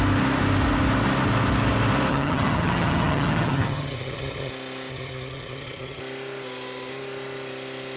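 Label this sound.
engine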